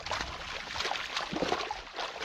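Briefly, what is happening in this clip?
Shallow muddy water splashing and sloshing irregularly as catfish are groped for and grabbed by hand.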